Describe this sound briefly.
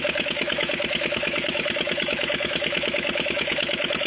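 Old 16 hp Petter diesel engine running steadily while it drives a tubewell pump by a flat belt.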